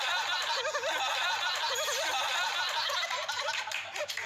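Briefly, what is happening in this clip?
Men laughing in a long run of quick, repeated giggles.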